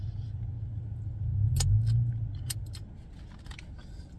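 Steady low hum inside a car cabin, swelling briefly in the middle, with a few scattered sharp clicks and small rustles from eating and handling a hot dog.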